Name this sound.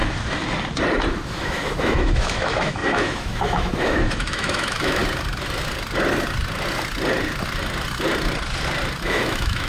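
breathing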